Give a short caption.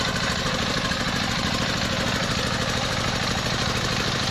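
Engine-driven circular sawmill running steadily while its large blade rips a coconut-palm trunk lengthwise.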